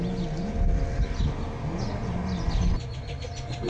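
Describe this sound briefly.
Birds chirping over outdoor background noise.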